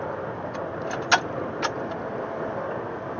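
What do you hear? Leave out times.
Lifeboat engine running steadily under the wash of the sea.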